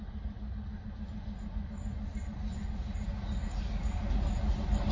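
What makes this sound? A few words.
diesel train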